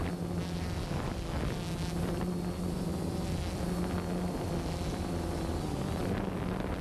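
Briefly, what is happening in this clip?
Multirotor drone's motors and propellers humming steadily and loudly, heard from the drone's own camera, with wind buffeting the microphone.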